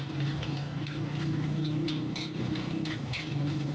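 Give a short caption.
Metal spatula clanking and scraping against a wok in quick repeated strokes as fried rice is tossed, over a steady low rumble.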